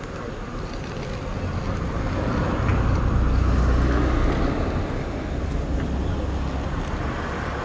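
A car passing on the street: a low rumble with tyre noise that swells to its loudest about three and a half seconds in, then fades.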